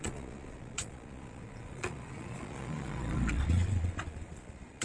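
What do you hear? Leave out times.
A large knife chopping carp on a wooden stump block.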